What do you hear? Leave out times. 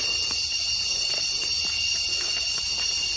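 A steady, high-pitched chorus of insects, several shrill tones holding without a break, with scattered faint taps underneath.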